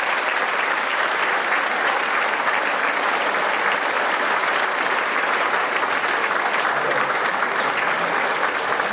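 Audience clapping in sustained, steady applause, a dense crackle of many hands.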